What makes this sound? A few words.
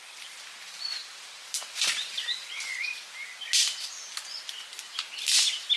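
knocks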